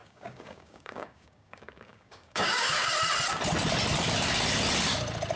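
16 hp Kohler engine of a Gravely 16G tractor, with no mufflers fitted, catching about two and a half seconds in and running really loud for a couple of seconds, then firing unevenly as it dies out. The owner suspects a carburetor fuel-air mixture problem keeps it from running on.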